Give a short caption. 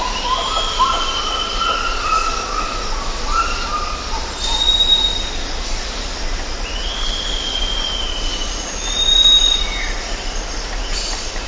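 Several birds singing over a steady low hum.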